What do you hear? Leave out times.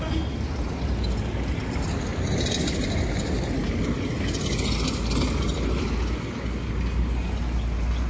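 Street traffic: vehicles passing on a road, over a constant heavy low rumble.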